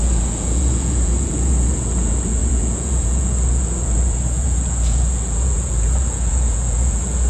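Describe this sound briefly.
Steady high-pitched insect chorus, crickets or similar summer insects, over a low steady rumble.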